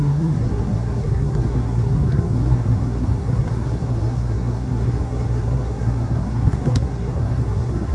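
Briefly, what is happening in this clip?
Steady engine and road rumble inside a moving car's cabin, with a low hum.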